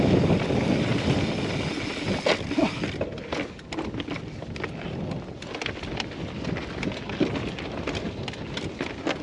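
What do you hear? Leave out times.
Mountain bike rolling over rough slickrock and loose rocks: a steady rumble of tyres on stone, with frequent knocks and rattles from the bike over square edges.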